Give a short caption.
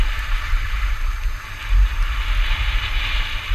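Wind rushing over a GoPro's microphone during a downhill ski run, with a steady low rumble.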